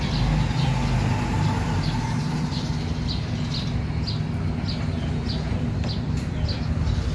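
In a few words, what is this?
bird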